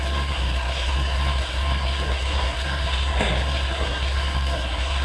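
An engine idling steadily with a low hum, and a single short knock a little past the middle.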